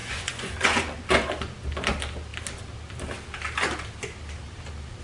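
Scissors cutting and scraping along the packing tape on top of a large cardboard shipping box, a handful of short scratchy rasps with bumps of hands on the cardboard.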